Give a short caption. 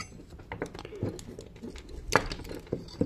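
Irregular clicks, taps and light scrapes of hands working on a multiturn absolute encoder's metal housing and wire bundles with a screwdriver.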